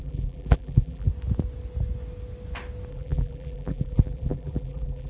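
Soft, irregular low thumps and knocks with a low rumble, the handling noise of a hand-held camera's microphone as it is moved. A faint steady hum comes in about one and a half seconds in.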